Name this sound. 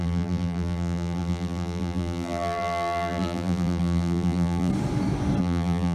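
electric train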